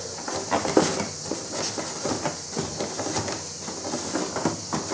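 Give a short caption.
Hands working a small twisted plastic fastening loose from a polystyrene foam packing insert: irregular small clicks, scrapes and rustles.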